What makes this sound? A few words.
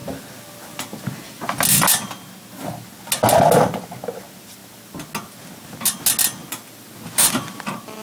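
knocking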